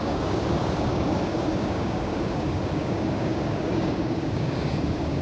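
Wind buffeting the microphone over the steady wash of surf breaking on rocks.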